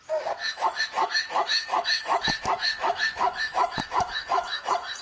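Zebra calling: its bark-like braying call, a fast, even run of short yelps about four a second, each rising and falling in pitch.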